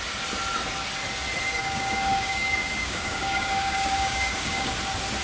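0-4-0 saddle-tank steam locomotive and its train approaching, growing slowly louder. A thin, steady high-pitched tone rings over the running noise from about half a second in.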